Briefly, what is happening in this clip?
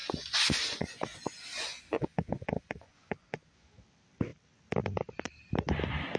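Handling noise from a plastic tub and the phone filming it: many sharp clicks and taps.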